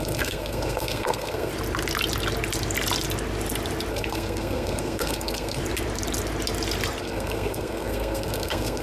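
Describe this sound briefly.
A silicone-coated wire whisk beating a thick, creamy cheese mixture in a glass bowl: wet stirring and squishing with many small clicks, and a few sharper knocks of the whisk against the bowl.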